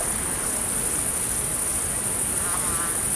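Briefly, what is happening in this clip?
Crickets trilling in a steady, high, continuous chorus, over a soft wash of lapping water.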